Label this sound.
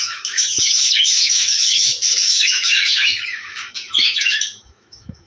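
budgerigar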